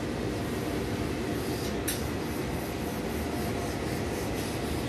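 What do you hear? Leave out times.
Steady motor hum and rushing air of a pressing table's vacuum blower.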